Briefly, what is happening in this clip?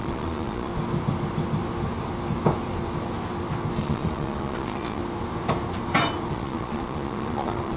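Steady drone of foundry machinery with a low hum, broken by scattered sharp knocks and clinks.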